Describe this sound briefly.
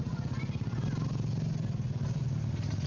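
A steady low motor rumble runs throughout. A few short, high-pitched calls cut through it at intervals.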